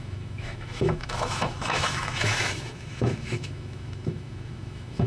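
A sheet of black craft paper being handled and laid flat on a table: three brief rustles and taps of the paper.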